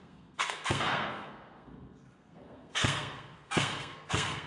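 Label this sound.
airsoft gun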